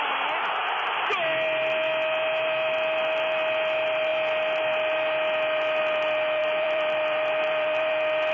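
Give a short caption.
Radio football commentator's drawn-out goal cry.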